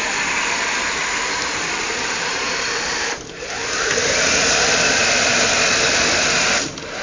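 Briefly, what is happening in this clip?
Electric wheel drive motors of a six-wheeled mining robot whining as it drives. They stop and restart several times.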